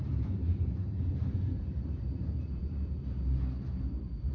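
Vienna tram running along its line: a steady low rumble of the car on the rails. A faint, thin, steady high whine joins about a second in.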